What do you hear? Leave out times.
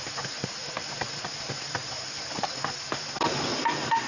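Bamboo poles tamping soil around the base of bamboo gate posts.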